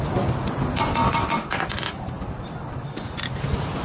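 Sharp metallic clicks and clinks of a screwdriver working the small retaining screw on a brake rotor's hat: a quick run of about eight clicks about a second in, then two single clicks near the end.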